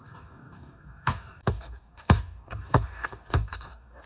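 Basketball dribbled on an outdoor hard court: a run of sharp bounces, about one every 0.6 s, starting about a second in. A faint siren holds a steady tone in the background through the first second and a half.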